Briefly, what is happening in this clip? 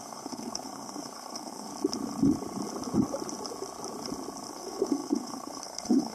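Underwater sound picked up by a submerged camera: irregular muffled thumps and rumbles of water moving against the housing over a steady hiss.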